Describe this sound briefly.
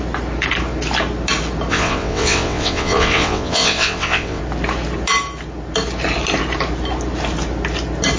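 A metal spoon stirring boiled pig's-foot pieces with sliced onions and seasonings in a glass bowl. Irregular clinks and scrapes of the spoon against the glass run under the sound of the ingredients being turned over.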